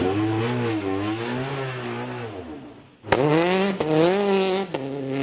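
Peugeot 208 T16 rally car's turbocharged four-cylinder engine revving up and down, fading almost away about three seconds in. The engine then cuts in suddenly and loud under hard acceleration, with a brief break in the engine note about five seconds in before it pulls on.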